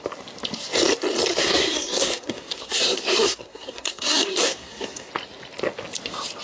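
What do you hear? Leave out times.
Close-miked eating of braised bone-in beef.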